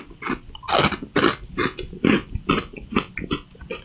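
Deep-fried miso rice cracker being bitten and chewed: a sharp crack of the first bite, then crisp crunches about three a second that gradually fade as it is chewed down.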